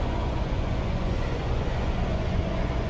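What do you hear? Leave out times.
Steady outdoor street noise with a constant low rumble.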